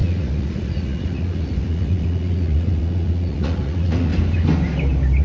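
Outdoor ambience: a steady low rumble with faint, scattered bird chirps and a couple of soft clicks.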